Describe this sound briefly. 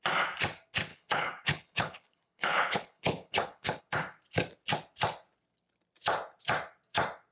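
Chef's knife chopping kimchi on a wooden cutting board.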